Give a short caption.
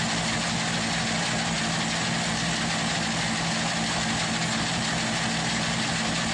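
New Holland 8080 combine harvester's diesel engine and threshing machinery running steadily while cutting a standing cereal crop: a constant low engine hum over a wide, even rushing hiss.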